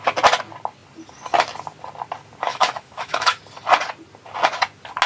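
Kitchen knife slicing peeled fresh ginger root on a plastic cutting board: about ten crisp chops, irregularly spaced, each ending in a knock of the blade on the board.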